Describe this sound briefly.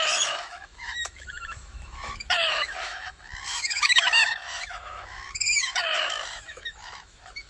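A flock of lorikeets screeching while they feed on nectar: harsh squawking calls, many in a row, with brief gaps between bursts.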